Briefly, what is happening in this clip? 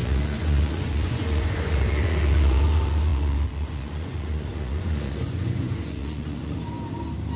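Passenger coaches of a diesel-hauled express train rolling slowly past as the train pulls away, wheels squealing against the rails in one steady high-pitched whine over a low rumble.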